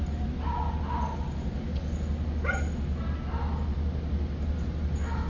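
A dog yipping and barking a few short times, the sharpest call about two and a half seconds in, over a steady low hum.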